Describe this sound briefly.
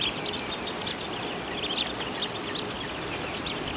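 Many birds calling in a wetland: short, high chirps and twitters scattered throughout, over a faint steady background hiss.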